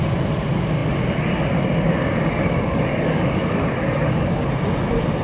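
Steady airport apron noise: a low, even rumble of distant aircraft engines and ground equipment.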